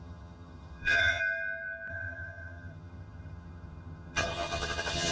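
A short click, then a single loud ringing chime that fades over about two seconds. Near the end a car engine is started with the ignition key, catching and running.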